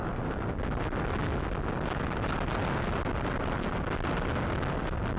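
Strong wind buffeting a nest camera's microphone: a loud, steady low rush and rumble.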